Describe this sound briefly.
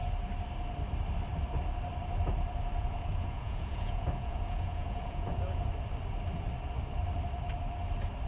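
Long-distance passenger train running at speed, heard from inside a carriage: a steady heavy rumble of wheels on the rails, with a thin steady hum above it.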